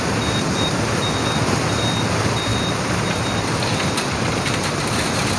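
Diesel engines of a concrete mixer truck and a Kobelco mini excavator running steadily, with a high-pitched warning beeper sounding about every two-thirds of a second.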